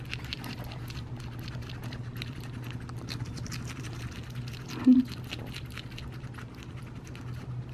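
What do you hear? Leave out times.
An African pygmy hedgehog chewing mealworms and darkling beetles from a ceramic dish: faint, irregular little crunching clicks in clusters over a low steady hum.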